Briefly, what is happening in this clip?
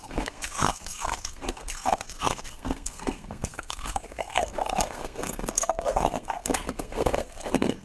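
Ice being bitten and chewed: a continuous, rapid crunching and crackling of ice breaking between the teeth.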